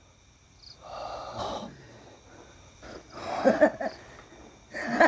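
A man's breathy hissing exhalation about a second in, followed by low, growl-like vocal sounds around the middle and again near the end.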